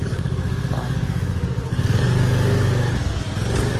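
Motorbike engine running, growing louder about two seconds in for around a second.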